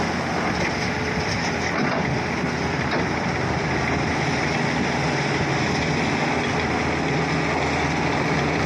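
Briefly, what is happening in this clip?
Volvo 480 excavator's diesel engine running steadily under load. Several loud bursts of rock clattering come over it as the bucket loads and dumps into a dump truck's bed.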